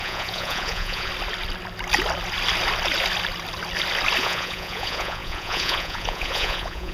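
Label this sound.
water lapping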